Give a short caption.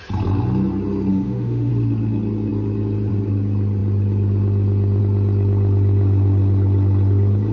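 Exhaust of a 2018 Jeep Wrangler JK's 3.6-litre V6, running through a Black Widow Venom 300 muffler with the rear muffler deleted.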